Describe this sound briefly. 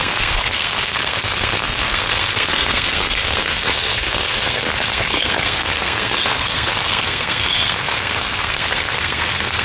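Steady rain, a constant patter of drops.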